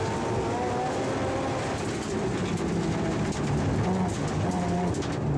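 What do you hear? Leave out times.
BMW M3 rally car's engine heard from inside the cabin at full stage speed, its pitch repeatedly rising and falling as the driver accelerates, lifts and changes gear.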